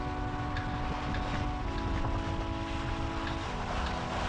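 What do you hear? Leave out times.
Wind buffeting the microphone over the rush and splash of water streaming past the hull of a sailing dinghy planing at speed.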